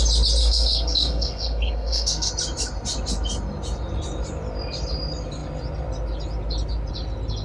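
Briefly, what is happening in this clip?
Male weaver bird singing.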